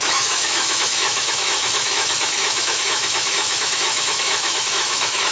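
Nissan Versa's HR15 four-cylinder engine being cranked over by the starter without firing, a steady fast churning that starts suddenly just after the start. It is a crank-no-start: there is no spark, and one cylinder has a dead hole with no compression while the others are low.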